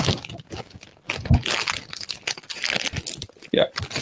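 Paper rustling and crinkling in short, irregular scrapes as a watercolour painting on paper is handled and brought out. A single spoken "yeah" comes near the end.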